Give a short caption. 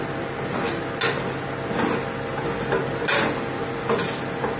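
Metal scrapers clicking and scraping on the frozen steel plate of a rolled-ice-cream pan as the chopped ice cream base is spread thin and flat.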